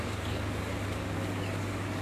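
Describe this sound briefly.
Heavy diesel engine of earthmoving machinery running steadily under load, with a low, even engine drone and a wash of mechanical noise.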